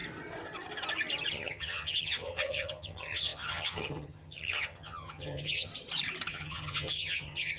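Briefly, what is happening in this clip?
A small flock of budgerigars chattering and warbling without a break, a dense tangle of short high chirps and calls from several birds at once.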